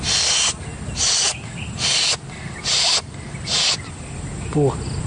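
A person hissing like a snake: five breathy hisses a little under a second apart, then a short voiced sound near the end.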